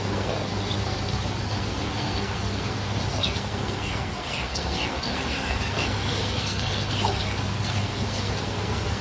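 Outdoor ambience: small birds chirping now and then in short high notes over a steady low hum.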